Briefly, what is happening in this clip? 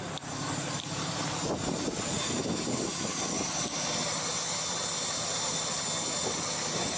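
Cummins turbo-diesel idling with the exhaust brake engaged ('jet mode').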